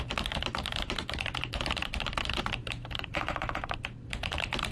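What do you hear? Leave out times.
Steady fast typing on a Cherry G80-1000 keyboard with lubed Cherry MX Black linear switches and original doubleshot keycaps: a dense run of keystrokes broken by a few brief pauses.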